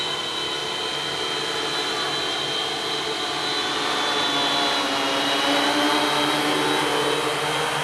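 Electric motors and propellers of two multirotor drones hovering with a steady whine. It grows louder about halfway through and stops abruptly at the end.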